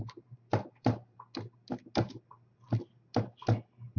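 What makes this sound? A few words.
clicks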